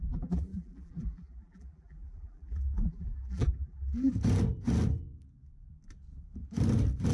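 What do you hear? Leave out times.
Cordless impact driver run in short bursts on a bolt under the car.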